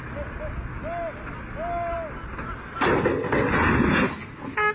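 Raised tipper trailer of an articulated dump truck toppling over while unloading and crashing to the ground, a loud crash about three seconds in that lasts a little over a second. Before it, a few short high calls over steady outdoor background noise.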